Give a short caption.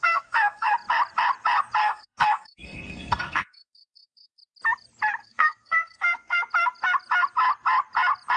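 Domestic turkeys gobbling.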